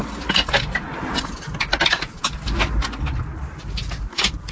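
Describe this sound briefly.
An MDF circle-cutting jig being handled on a router table: a string of light clicks and knocks of wood on wood as it is set down, slid on its runner and its knob worked.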